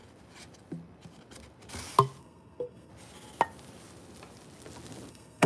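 Cardboard tubes being handled, giving a few hollow knocks and sharp taps, then a louder clatter near the end as a tube drops into a plastic wheeled trash bin.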